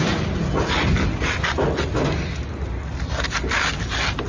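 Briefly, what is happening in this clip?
Rubbing, scraping and knocking from things being handled and loaded by hand.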